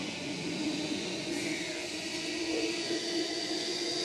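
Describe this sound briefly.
Electric commuter train on the adjacent track pulling out and accelerating, its motor whine rising slowly and steadily in pitch.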